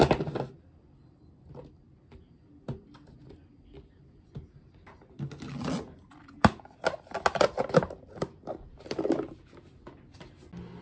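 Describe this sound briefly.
A kitchen knife cuts through kabocha squash onto a wooden cutting board.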